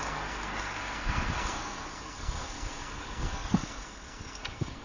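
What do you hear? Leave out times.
A car passes close by.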